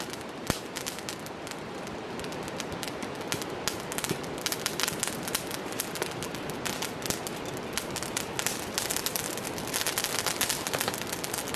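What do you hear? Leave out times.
Lump charcoal burning in a metal fire bowl, crackling with many small sharp pops and snaps over a steady hiss.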